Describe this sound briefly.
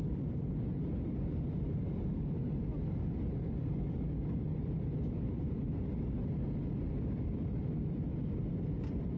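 Steady low rumble of an Airbus A320 passenger cabin in flight, engine and airflow noise heard at a window seat over the wing while the airliner descends toward landing.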